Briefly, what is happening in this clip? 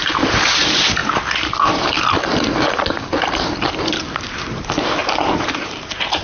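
Close-miked chewing and crunching of food, with irregular bites and wet mouth sounds.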